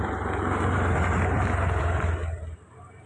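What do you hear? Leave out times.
A vehicle passing by.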